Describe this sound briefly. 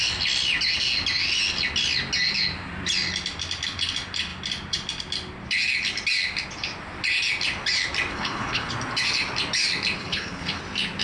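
Recorded swiftlet calls played through a horn tweeter driven by a NESTPRO BS-20 amplifier: a dense, continuous high-pitched twittering of rapid chirps. This is the lure sound used to draw edible-nest swiftlets into a swiftlet house.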